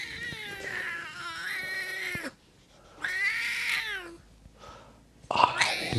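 Domestic cat yowling to be put down while held: two long drawn-out meows with wavering, falling pitch, the first about two and a half seconds long and the second shorter, then a noisy scuffle near the end.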